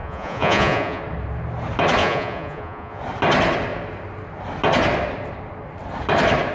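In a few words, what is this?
pile driver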